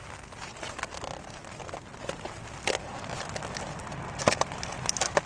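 Fingers prying and tearing open a perforated cardboard calendar door: a few sharp clicks and crackles, most of them in the second half, over a steady faint hiss.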